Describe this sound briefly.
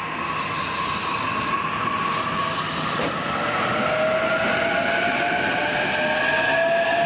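Electric train pulling away and accelerating: the whine of its inverter-driven traction motors climbs steadily in pitch and grows louder as the cars come past.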